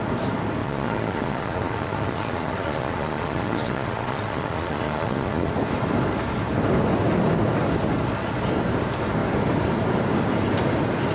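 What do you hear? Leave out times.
Heavy-duty wrecker's diesel engine running steadily.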